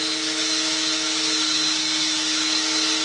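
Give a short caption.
CopterX 450 Pro electric RC helicopter's brushless motor and drive gears spooling up on the ground.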